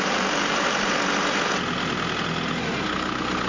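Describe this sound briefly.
Compact tractor engine running steadily while the tractor drives along, towing a log splitter.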